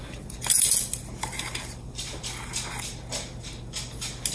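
Measuring spoon scooping paprika out of a large plastic spice jar: a couple of short scrapes and rustles, the loudest about a second in.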